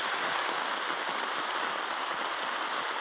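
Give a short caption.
Heavy typhoon rain pouring steadily onto a road and roofs, a dense even hiss.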